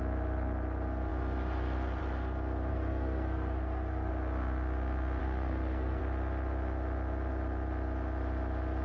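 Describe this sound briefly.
Paramotor engine and propeller running steadily in cruising flight, a loud, even drone heard from the pilot's seat, close to the engine.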